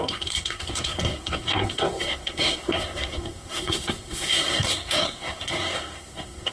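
One-handed quick-release trigger bar clamp being squeezed tight onto an MDF bracket and board, giving a run of irregular clicks and knocks, with a brief scraping rustle about halfway through.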